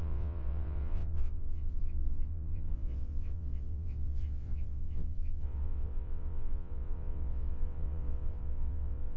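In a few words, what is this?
car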